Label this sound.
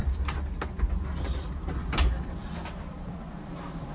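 train car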